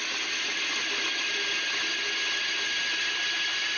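Electric hammer drill running steadily, boring a pilot hole into concrete, with a steady whine over the grinding noise; it starts abruptly at the opening and runs at a constant speed.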